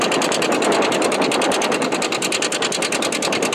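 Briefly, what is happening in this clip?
Two-cylinder John Deere tractor engine running steadily under load while pulling a plow, with an even, rapid beat.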